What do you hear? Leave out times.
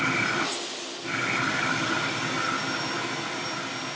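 Vacuum cleaner running with a steady motor whine.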